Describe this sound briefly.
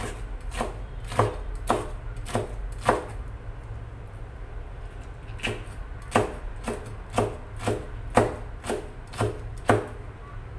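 Kitchen knife chopping food finely on a cutting board.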